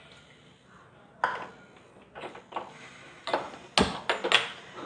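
Metal cookware clattering on a gas stove: scattered knocks and clinks of a saucepan and utensils, the loudest knock about four seconds in, and a brief metallic ring near the end.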